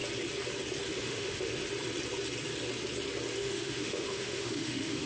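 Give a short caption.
Cold-water tap running steadily into a bathroom sink.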